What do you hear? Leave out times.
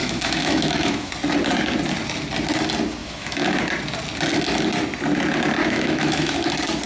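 Electric hand mixer running, its beaters whisking cake batter in a bowl.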